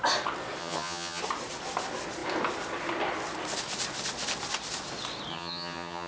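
Rustling and scraping with scattered light clicks and knocks, as of things being handled and moved about. One sharper knock comes about a third of half a second in.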